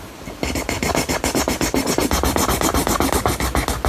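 Blue felt-tip pen scribbling on paper in fast back-and-forth strokes, colouring in an area. It starts about half a second in, after a brief pause with the pen lifted.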